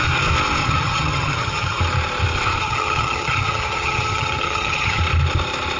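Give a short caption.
Dirt bike engine slowing down.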